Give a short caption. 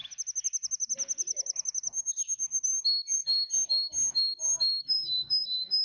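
Green domestic canary singing.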